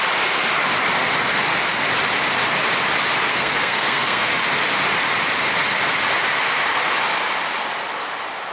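N700-series Tokaido Shinkansen train passing through the station at high speed: a loud rush of wheels on rail and air, with no horn or engine note. It holds at full strength for about seven seconds, then fades away.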